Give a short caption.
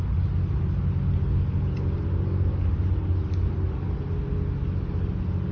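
Steady low rumble of distant road traffic, with a few faint, short high ticks scattered through it.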